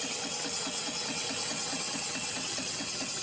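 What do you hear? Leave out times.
Small single-cylinder steam engine (1.87-inch bore, 2-inch stroke) running steadily off a vertical fire-tube boiler, with a fast, even beat of exhaust under a steady hiss of steam.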